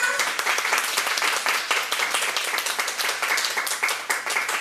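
Audience applauding: many hands clapping steadily, with the separate claps distinct.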